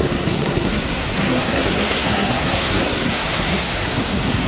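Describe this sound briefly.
Wind rumbling on the microphone over a steady wash of sea waves.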